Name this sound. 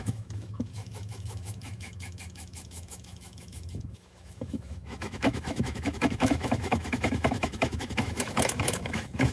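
scrubbing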